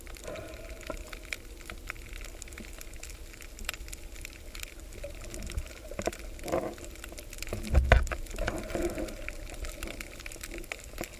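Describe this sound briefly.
Underwater sound picked up by a camera in its waterproof housing while snorkeling: a steady low water rumble with muffled gurgling and scattered crackling clicks.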